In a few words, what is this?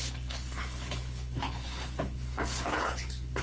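water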